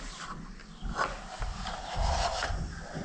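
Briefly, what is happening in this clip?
A plastic toy front loader being handled: a handful of light clicks and knocks from its plastic parts, with soft rubbing and scraping in between.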